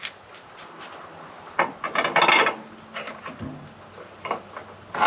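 Scattered metallic clicks and scraping of bolts and hardware being handled and fitted at a truck engine mount. The loudest part is a rasping scrape about two and a half seconds in, and there is a sharp clank near the end.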